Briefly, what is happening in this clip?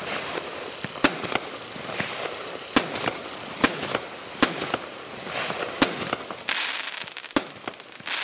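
Firework cakes firing.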